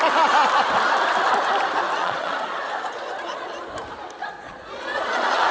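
Studio audience laughing, fading about three and a half seconds in and swelling again near the end.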